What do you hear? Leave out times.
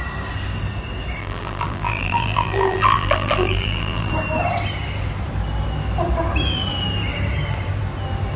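Birds chirping.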